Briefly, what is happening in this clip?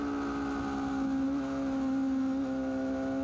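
Yamaha R6's inline-four engine at high revs with wind rush.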